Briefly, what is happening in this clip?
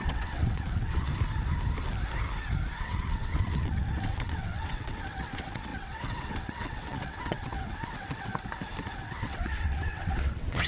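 Spinning reel being cranked on a lure retrieve, a wavering whine, over heavy wind rumble on the microphone.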